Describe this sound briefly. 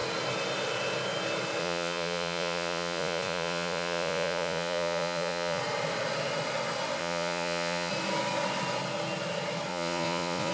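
Hitachi compact tracked excavator's diesel engine running steadily under load, with a hydraulic whine that shifts in pitch as the boom and grapple work.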